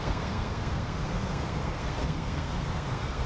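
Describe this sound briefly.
Wind blowing across the microphone over the wash of surf, a steady, unbroken noise.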